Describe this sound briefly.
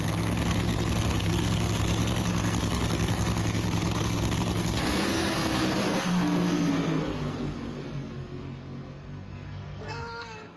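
Nitro Funny Car engines, supercharged Hemi V8s burning nitromethane, revving and running loudly at the starting line.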